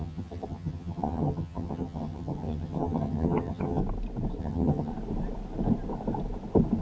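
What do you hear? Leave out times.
Muffled rumble and irregular knocks of a Hobie fishing kayak under way.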